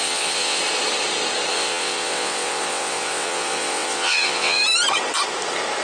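Plasma Etch O2 plasma cleaner venting: a steady hiss of air flowing back into its vacuum chamber, easing slowly. About four seconds in come a few short, sharp squeaks as the chamber door is pulled open.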